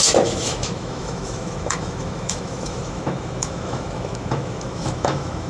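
Small metal parts and tools handled on a workbench: a short clatter about a quarter second in as the cordless drill is set down, then a few sparse, sharp metallic clicks as the loosened bolts and the air box are handled.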